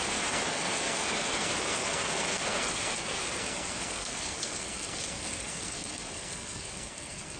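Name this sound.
rain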